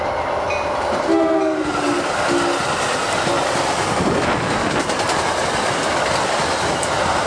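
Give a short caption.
Metra commuter train with MP36PH-3C diesel locomotive 422 running through a station at speed without stopping.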